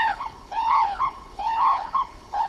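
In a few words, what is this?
bird calls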